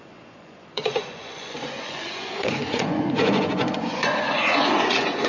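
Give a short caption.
Handling noise from a smartphone being moved through the equipment: irregular rubbing and scraping with sharp knocks and clatter.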